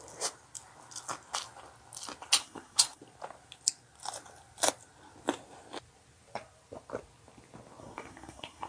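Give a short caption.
Close-miked eating of pancit canton (stir-fried instant noodles): wet chewing, lip smacks and mouth clicks in an uneven run, with a few louder slurps or gulps scattered through.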